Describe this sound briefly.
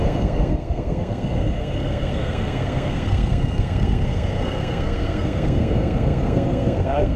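Motorcycle engine running as the bike rides along a street.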